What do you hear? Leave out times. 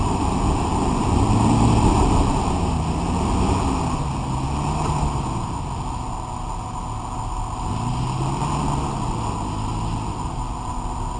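Off-road SUV's engine revving as it crawls up a steep rocky slope.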